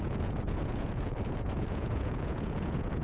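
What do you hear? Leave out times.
Porsche 718 GT4's 4.0-litre flat-six engine pulling hard on track, heard from inside the cabin under heavy wind and road noise. Its pitch climbs several times as it revs through the gears, with a quick drop at each shift.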